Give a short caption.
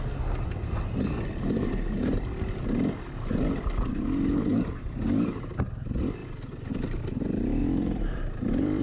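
Yamaha YZ250X two-stroke dirt bike engine being ridden hard, revving up and backing off again and again over a rough motocross track, with wind noise on the microphone.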